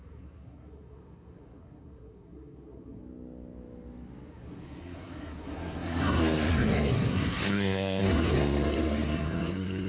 Gold Cup 2020 ... Twins qualifying ... Monument Out ...